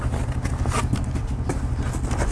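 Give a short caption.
Cardboard box and packing being handled while an amplifier board is lifted out: scattered rustles, scrapes and light knocks over a steady low hum.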